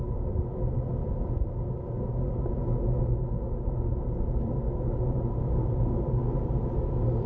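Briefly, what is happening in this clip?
Steady wind rumble over an action camera's microphone on a road bicycle riding at speed, with the hum of tyres on tarmac underneath.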